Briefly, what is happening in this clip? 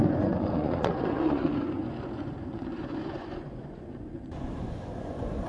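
Skateboard wheels rolling over asphalt.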